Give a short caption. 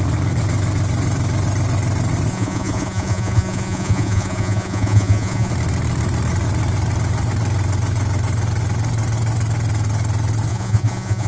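Engine of an early Chevy II Nova drag car idling steadily: a loud, even, low drone with no change in revs.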